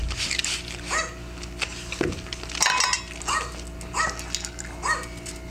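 A recording of a dog barking, played to the dog: short barks repeat about once every 0.7 s, with one sharper, louder clatter about three seconds in. Under the barks is the dog crunching dry kibble.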